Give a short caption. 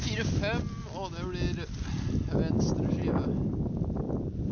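Wind on the microphone, a steady low rumble.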